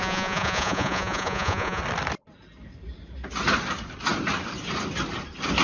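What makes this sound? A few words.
car road noise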